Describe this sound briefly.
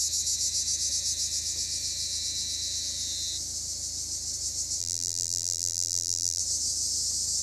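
Black cicadas singing.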